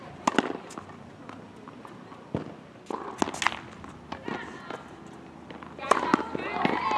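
Tennis ball hits on a hard court: sharp pops of the ball coming off racket strings and bouncing, several at irregular spacing. Voices talk in the background, loudest in the last two seconds.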